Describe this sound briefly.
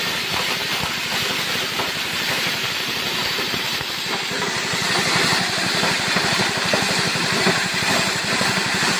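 Small stationary engine running a belt-driven chopper machine, its blades grinding dry shredded material fed from the hopper in a steady, harsh mechanical noise.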